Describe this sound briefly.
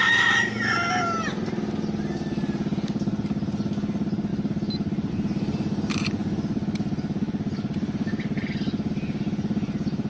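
Diesel multiple-unit commuter train passing close by.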